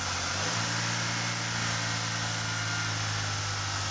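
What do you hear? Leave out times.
Single-cam 1.9-litre four-cylinder engine of a high-mileage 1996 Saturn running steadily at idle while it burns off Seafoam poured down the intake to clear oil buildup from the piston rings.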